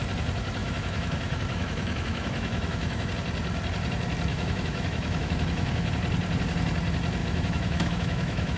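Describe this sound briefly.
Kawasaki Ninja 400's parallel-twin engine idling steadily.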